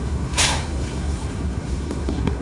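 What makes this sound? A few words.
taps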